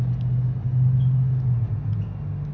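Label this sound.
engine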